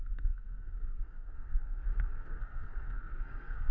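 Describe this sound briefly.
Mountain bike descending rocky singletrack: tyres and frame rattling and clicking over loose stones, with wind rumbling on the bike-mounted camera's microphone.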